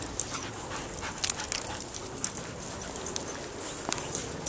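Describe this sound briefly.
Several dogs moving about on a lawn and mulch bed: light irregular rustles and small clicks from their paws and movement.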